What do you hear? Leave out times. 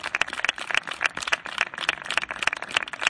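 A group of people applauding: many quick, overlapping hand claps, loud and unbroken.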